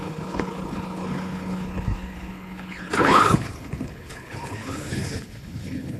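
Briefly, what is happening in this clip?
Traxxas X-Maxx electric RC monster truck driving, its brushless motor giving a steady whine with several even tones.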